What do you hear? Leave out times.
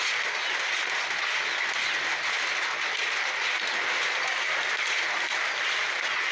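A hand rubbing and mixing damp chick feed and bran in a plastic tray.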